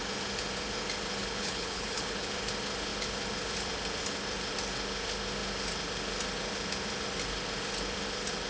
köln, filmpalette - film projector and spool
24.03.2009 21:30 projector running, film spool hits unwinding movie periodically.